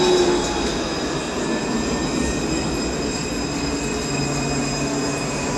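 Alstom Citadis 402 low-floor tram running alongside the platform as it arrives, a steady rumble with a high-pitched whine of several tones over it. A low hum joins about halfway through.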